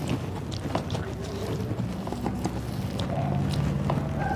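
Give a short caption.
Hand mixing rice with mashed soybean bhorta on a metal plate: soft wet squelching with light clicks of fingers against the plate.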